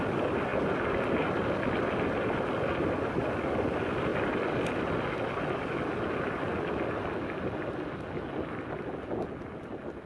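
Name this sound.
wind noise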